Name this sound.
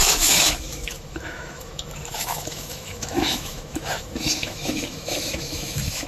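eating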